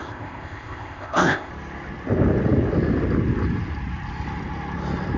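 Riding noise of a road bike: a steady low rush of wind on the action camera's microphone and tyres rolling on asphalt, getting louder about two seconds in. A brief louder sound breaks in about a second in.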